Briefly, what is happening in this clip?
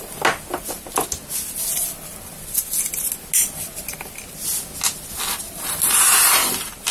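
Screwdriver and small metal parts of a Daiwa Seiko Coronet 5 direct-drive reel clicking and clinking as it is taken apart on a wooden bench: scattered light taps.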